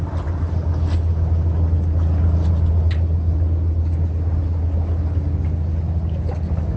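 A steady low engine drone runs throughout, with a few faint clicks over it.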